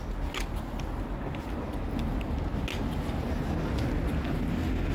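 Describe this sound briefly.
Steady low rumble of a town street.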